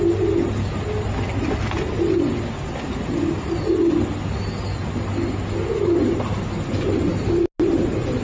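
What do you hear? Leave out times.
Domestic fancy pigeons cooing over and over, several birds overlapping.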